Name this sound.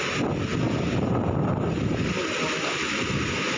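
wind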